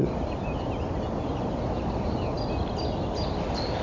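Steady low outdoor background noise with faint, short, high bird chirps through the second half, and one brief low sound just after the start.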